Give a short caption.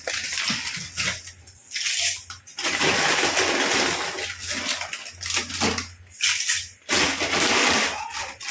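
Pasta boiling in a wide metal pan of water.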